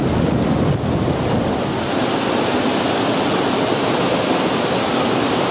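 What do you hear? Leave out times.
Steady loud rush of surf and moving water with wind on the microphone.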